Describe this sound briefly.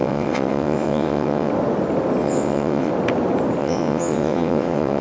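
Outdoor ambience: a steady rushing noise with short, high bird chirps scattered throughout, and a few sharp clicks.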